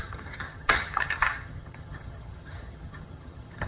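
A deck of tarot cards being shuffled by hand: a quick cluster of card clicks and snaps about a second in, then a single click near the end.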